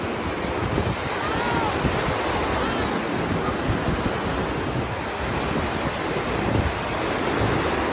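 Ocean surf breaking and washing over the sand, with wind rumbling on the microphone.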